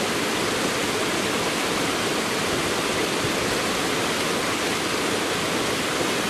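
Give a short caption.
Small waterfall pouring over rocks into a shallow pool: a loud, steady, unbroken rush of falling water.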